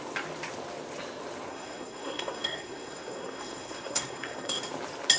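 Hot pot broth bubbling steadily in a steel pot while chopsticks and bowls clink. Three sharp, ringing clinks come in the last second and a half.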